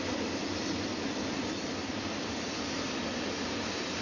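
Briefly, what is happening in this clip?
Open-top freight wagons rolling past close by: a steady, loud noise of steel wheels running on the rails.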